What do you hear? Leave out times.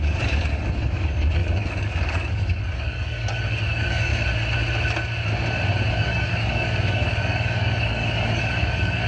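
Sand rail engine running steadily as the buggy drives along in a line of rails.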